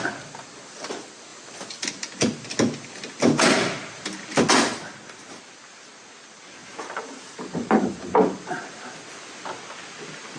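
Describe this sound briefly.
Irregular wooden knocks and clunks from work on cherry board-and-batten siding, singly or in short clusters with pauses between.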